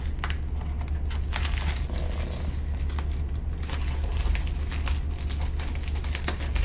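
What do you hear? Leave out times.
White plastic bubble mailer crinkling and rustling in short, irregular crackles as it is cut open with scissors and handled.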